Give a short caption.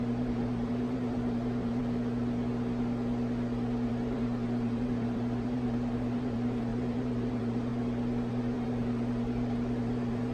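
Steady electrical hum over a soft hiss from stirring hot plates running, heating and magnetically stirring flasks of nutrient agar that are not yet boiling.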